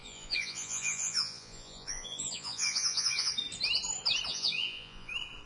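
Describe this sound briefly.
Songbirds singing, several overlapping songs of rapid high trills and short whistled notes, coming in bouts with brief lulls.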